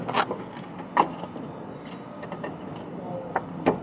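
A few separate metallic clicks and knocks as the last nut holding an old coilover strut is worked off by hand. The strikes are scattered, with a small cluster near the end.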